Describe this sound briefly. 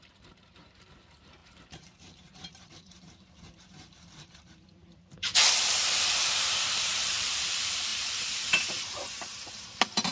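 Soft scraping and clicking of a tomato being rubbed over a metal box grater.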